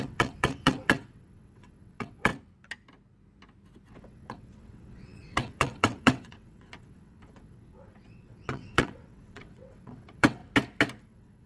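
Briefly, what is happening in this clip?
Screwdriver knocking and prying at a lawnmower's metal muffler. It comes in about five quick bursts of sharp clicks and knocks, with pauses between.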